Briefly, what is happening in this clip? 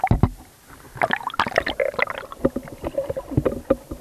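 Underwater sound picked up by a snorkeler's camera: irregular clicks, knocks and bubbling of water moving around the camera.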